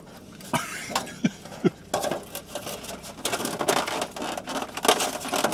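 Takeout food packaging, taco wrappers and a clear plastic container, crinkling and rustling as it is handled while eating. It starts about one and a half seconds in, after a few soft clicks.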